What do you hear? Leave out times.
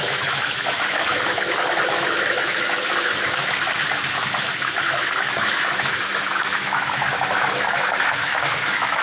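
Tofu cubes deep-frying in a wide wok of hot oil.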